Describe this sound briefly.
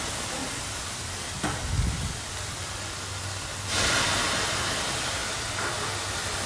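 Bacon, onion and dried mushrooms sizzling in a hot stainless-steel frying pan on a gas burner just after a splash of cognac, the alcohol boiling off in a steady hiss.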